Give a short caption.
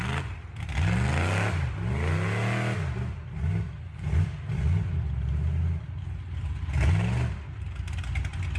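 Off-road 4x4's engine running steadily.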